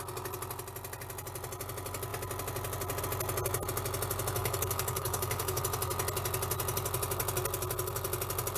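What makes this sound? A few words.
outboard motor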